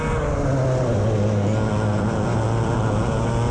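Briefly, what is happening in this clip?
On-board sound of a two-stroke racing kart's engine running hard at high revs under wind noise, the pitch dipping for corners.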